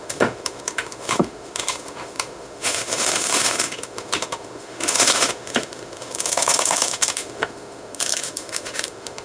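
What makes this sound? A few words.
packet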